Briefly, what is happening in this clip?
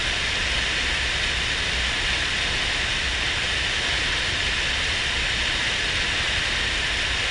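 Mountain stream rushing steadily: a constant hiss of flowing water with a low rumble underneath.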